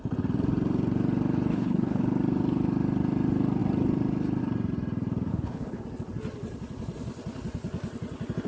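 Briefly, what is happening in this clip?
Motorcycle engine running at low speed.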